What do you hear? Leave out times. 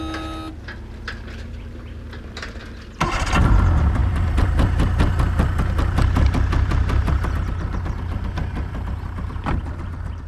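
Mercury outboard motor on a bass boat running.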